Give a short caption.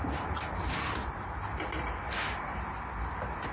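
A few soft clicks and taps of chopsticks against a metal ramyeon pot and its lid as noodles are lifted out.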